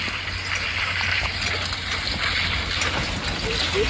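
Hoofbeats of a pair of Percheron horses walking steadily as they pull a plough through the field.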